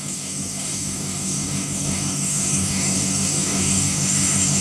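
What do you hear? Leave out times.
Ultrasonic homogenizer probe and vacuum pump running while degassing a liquid under vacuum: a steady machine hum with a high hiss.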